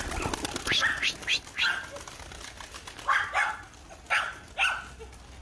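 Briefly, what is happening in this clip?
Domestic pigeons' wings flapping in several noisy bursts as the birds take off.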